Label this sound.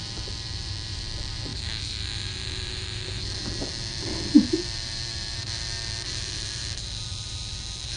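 electrical hum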